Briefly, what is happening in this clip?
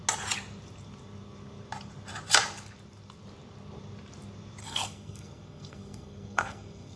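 A hand kneading thick spice paste into raw beef chunks in a pot: soft wet squelches with a few sharper wet smacks.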